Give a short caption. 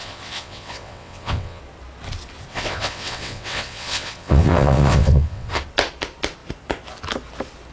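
Thin coloured paper sheets crunching and tearing as a thick stack is bitten through, in sharp crackling snaps.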